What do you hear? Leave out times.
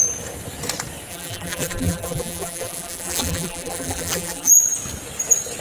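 Road and wind rumble from riding alongside a bicycle held in a wheelie, with scattered knocks and a faint steady hum.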